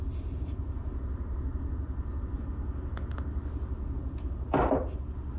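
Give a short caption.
Housewares being handled and set down on a shelf.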